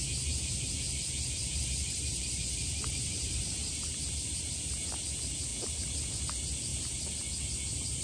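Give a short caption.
A steady, high-pitched chorus of insects buzzing without a break.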